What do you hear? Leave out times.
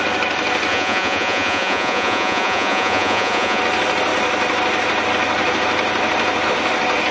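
Metal lathe running steadily while turning the spigot of a chuck backing plate toward finished size: a steady whir with several ringing higher tones.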